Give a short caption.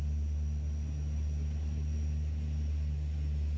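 Airliner cabin noise heard from a window seat while the jet moves on the ground: a loud, steady low engine hum.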